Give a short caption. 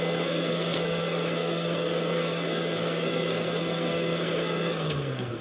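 YiHua 853D hot air gun's fan running on in its cool-down cycle, a steady hum with a rush of air.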